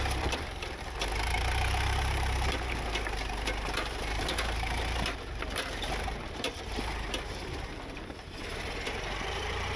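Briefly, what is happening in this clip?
A vehicle engine running at low speed as it crawls over rough off-road ground, with frequent knocks, clunks and rattles from the body and running gear.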